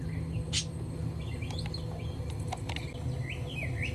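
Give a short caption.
Pet parrots (cockatiels and budgies) chirping softly in short, scattered calls over a steady low hum.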